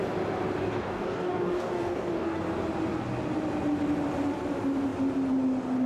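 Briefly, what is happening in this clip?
JR West 103 series electric train passing close by.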